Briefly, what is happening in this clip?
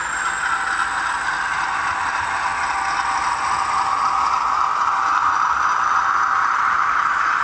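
Model Blue Pullman diesel-electric multiple unit running through on a DCC sound-fitted model railway: a steady rushing engine-and-running noise, with a thin high whine that rises slowly in pitch throughout.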